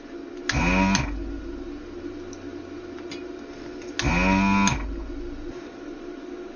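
Vacuum pump of a handheld desoldering gun triggered twice, about three seconds apart. Each time it spins up with a rising whine, runs for about half a second, and winds down. It is sucking molten solder from electrolytic capacitor joints on a circuit board.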